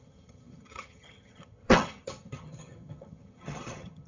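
Something dropped on a desk: one sharp, loud knock about two seconds in, among lighter knocks and rattles of objects being moved about.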